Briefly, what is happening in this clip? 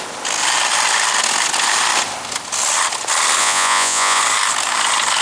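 Graphite pencil hatching across drawing paper, sped up tenfold into a fast, rasping scratch like a ratchet.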